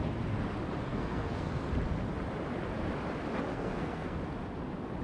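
Steady rush of surf breaking against rocks, mixed with wind on the microphone.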